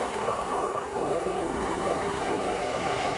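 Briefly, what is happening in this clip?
A diesel freight locomotive passes through at speed.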